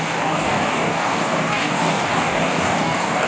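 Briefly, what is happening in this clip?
Kiesel KTC 390 demolition excavator's diesel engine running steadily with a constant low hum, along with occasional knocks and clatter from the machine at work.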